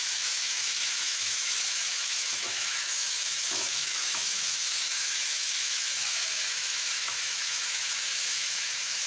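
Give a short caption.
Diced potato and chopped chicken sizzling steadily in hot oil in a nonstick frying pan, being browned before the spices go in, with a few light scrapes and taps of a spatula as it is stirred.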